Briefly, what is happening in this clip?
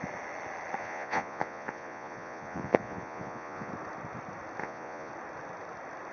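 Steady outdoor background noise with a few light clicks and knocks scattered through it.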